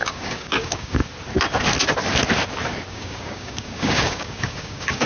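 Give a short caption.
Hand tools working on a two-stroke moped engine: scattered small metal clicks and knocks.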